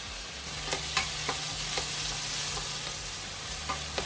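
Sliced onions sizzling in perilla oil in a stainless steel pot, stirred with a spatula that clicks against the pot several times.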